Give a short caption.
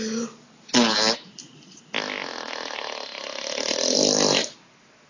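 A boy making fart noises with his mouth: three short blown raspberries.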